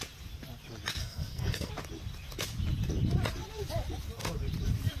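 Knife chopping beef on a wooden log chopping block: six sharp, separate chops about a second apart.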